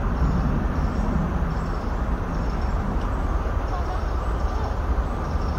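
Outdoor ambience: a steady low rumble on the microphone, with faint, short, high-pitched chirps repeating every half second or so.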